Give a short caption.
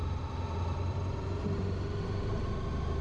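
Honda ST1300 Pan European's V4 engine running steadily while riding, over a heavy low rumble. Its pitch sags slightly.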